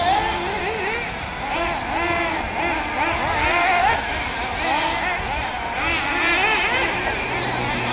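Several 1/8-scale nitro RC buggy engines racing together, a high, overlapping whine whose pitches rise and fall constantly as the cars throttle up and brake for corners.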